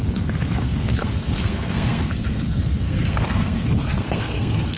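Wind buffeting the microphone and river water washing against a kayak, a steady low rumble with faint scattered ticks and taps.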